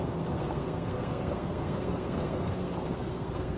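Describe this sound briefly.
Car driving along a concrete road, heard from inside the cabin: a steady engine drone with tyre and road noise.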